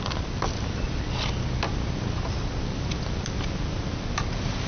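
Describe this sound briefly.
About six scattered short, sharp clicks.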